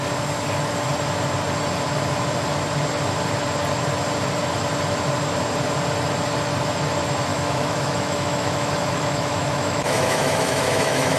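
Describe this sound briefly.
Charnwood W730 14-inch bandsaw running steadily with a constant hum.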